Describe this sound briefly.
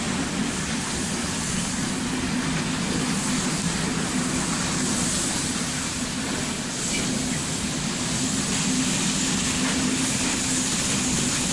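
Steam locomotive working slowly with a train of freight wagons.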